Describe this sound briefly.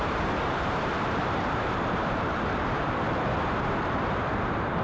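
Steady, loud rushing of airflow and a 70mm electric ducted fan, picked up by the camera inside the canopy of a radio-controlled jet in flight.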